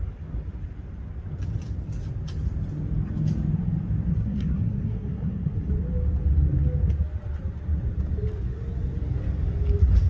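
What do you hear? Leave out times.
Steady low rumble of urban outdoor background noise with a faint steady hum, broken by a few light clicks and taps.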